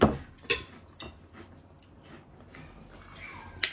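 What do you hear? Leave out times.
Forks and spoons clinking and scraping on plates in irregular taps while people eat, with chewing between the clinks.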